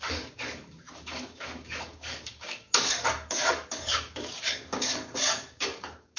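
Metal spoon stirring a thick, wet masala in a metal kadai, scraping and clinking against the pan in quick repeated strokes, busier and louder from about three seconds in.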